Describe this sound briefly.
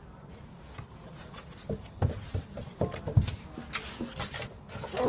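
A Pembroke Welsh corgi puppy and a pit bull play-fighting on a wooden deck: scuffling.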